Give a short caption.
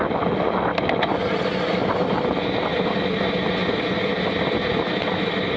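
A vehicle engine running steadily, with a few sharp clicks or knocks scattered through it.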